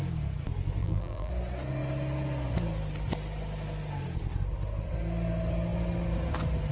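Car engine running at low speed as the car creeps over objects, its low hum shifting in pitch a few times. A few sharp cracks break through, two about two and a half seconds in and one near the end.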